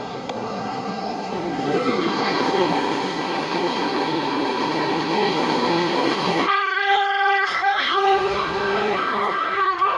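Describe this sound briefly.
Italian fire engines pulling out and driving off, their engines running loudly.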